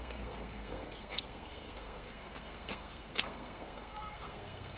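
A knife blade shaving a slanting cut along the end of a small scion twig for a graft: a few faint, short scraping clicks as the blade cuts the wood in several strokes.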